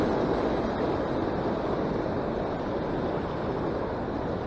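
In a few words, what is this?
ocean surf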